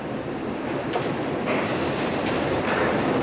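Lecture hall background noise: a steady rushing hiss and rumble with no speech, slowly growing louder.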